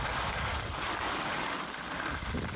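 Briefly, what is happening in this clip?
Wind rushing over the microphone while skiing downhill, mixed with the hiss and scrape of skis sliding on groomed snow, swelling and fading in surges.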